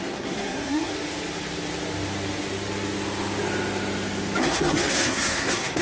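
Erbend EMS 3020 motorized guillotine shear running with a steady electric-motor hum. About four seconds in, the shear cuts and the cut-off sheet metal drops behind the blade, giving a burst of loud metallic clatter and several rattling knocks.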